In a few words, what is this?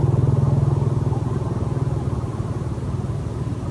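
engine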